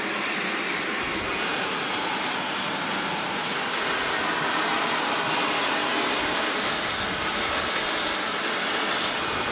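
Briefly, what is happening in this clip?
Aircraft jet turbine running steadily: an even rushing noise with several steady high-pitched whistling tones over it.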